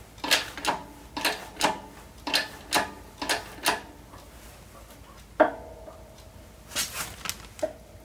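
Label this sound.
hydraulic press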